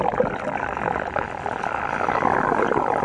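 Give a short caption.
Underwater bubbling and rushing water noise picked up by a diver's camera.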